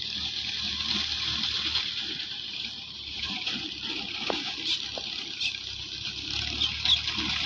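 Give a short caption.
Tractor-mounted wheat reaper running in the distance.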